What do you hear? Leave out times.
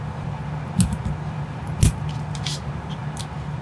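LEGO-compatible plastic bricks clicking as they are snapped together and handled.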